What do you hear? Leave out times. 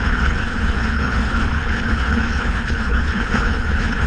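2014 Ford Mustang GT's 5.0-litre V8 running through a straight-piped exhaust at highway cruise, a steady, loud, low drone under road noise.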